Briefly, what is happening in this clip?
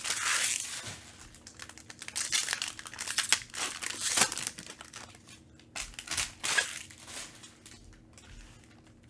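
Foil wrappers of Panini Prizm baseball card packs torn open and crinkled by hand, in repeated bursts with short pauses between.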